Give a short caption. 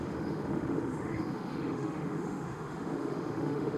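Early-morning birdsong: many small birds chirping and singing in scattered short notes over a steady low background hum.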